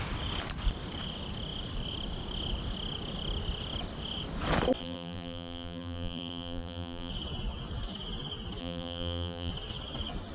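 Crickets chirping: a steady high-pitched pulsing trill. A sharp click comes just under a second in, and a short, louder noise about five seconds in.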